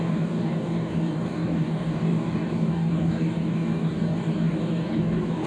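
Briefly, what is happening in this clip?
A steady low mechanical hum, unchanging throughout, like a running motor or fan.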